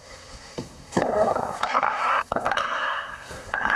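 Wooden boards being handled, knocking against each other, against neighbouring bars and against the concrete floor: several sharp knocks, some with a short ringing tone after them.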